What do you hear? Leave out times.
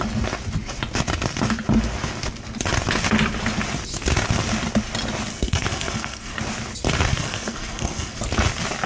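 Gym chalk blocks crushed and crumbled by hand into loose chalk powder: irregular crunches and crackles with a few louder snaps.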